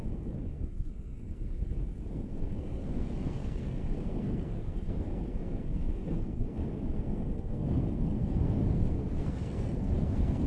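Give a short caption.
Wind rushing over a handheld action camera's microphone in paraglider flight: a loud, steady low rumble that swells and eases.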